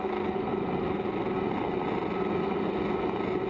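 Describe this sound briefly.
Multirotor drone's electric motors and propellers running in flight, heard from its onboard camera: a loud, steady drone of several held tones that drift slightly as the throttle changes.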